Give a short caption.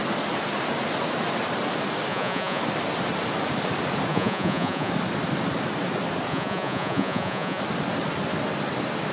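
Steady rushing of a fast river's rapids over rocks.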